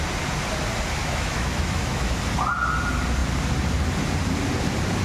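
Steady rush of wind buffeting a phone's microphone, with a heavy low rumble. A brief high tone rises and then holds about halfway through.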